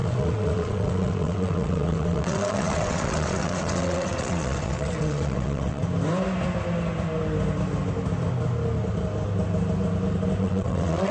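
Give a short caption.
Yamaha SX-R snowmobile's three-cylinder two-stroke engine running on a stand, its revs rising and falling several times.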